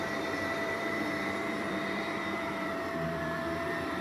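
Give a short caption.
Shark Navigator upright vacuum cleaner running steadily, a motor whine of a few steady pitches over the rush of suction, as it is pushed over thick shag carpet.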